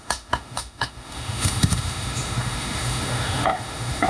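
Wooden baton knocking on the spine of a knife blade, driving it into a stick, in quick even strikes about four a second that stop about a second in. After that comes quieter scraping with a few faint clicks.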